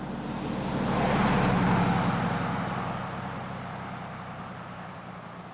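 Pickup truck driving close past: engine hum and tyre noise grow to a peak about one and a half seconds in, then fade away gradually.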